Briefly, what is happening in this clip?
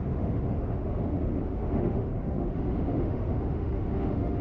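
Electric commuter train running along the track, heard from inside the driver's cab: a steady low rumble of wheels on rail.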